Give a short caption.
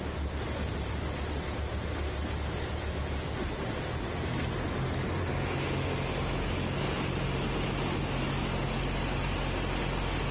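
Motorboat engine running steadily under way, with the rush of its wake and wind on the microphone.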